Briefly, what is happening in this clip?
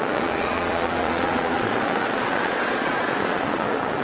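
Steady road traffic: cars and vans driving past close by, a continuous wash of engine and tyre noise.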